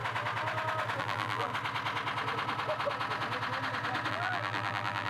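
Front-loading washing machine running, its drum knocking hard in a steady, rapid rhythm of about seven or eight knocks a second.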